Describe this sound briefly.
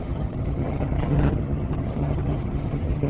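Inside an R179 subway car running at speed: a loud rumble of wheels on rail with frequent clicks over joints.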